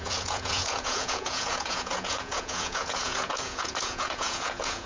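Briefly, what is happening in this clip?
Scissors cutting paper: a run of crisp snips with the sheet rustling and sliding against the blades, pausing briefly now and then as the paper is turned.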